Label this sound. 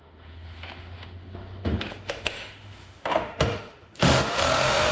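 impact wrench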